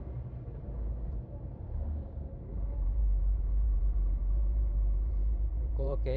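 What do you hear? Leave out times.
Truck engine and road noise heard from inside the cab while driving, a steady low drone that swells louder several times as the engine pulls.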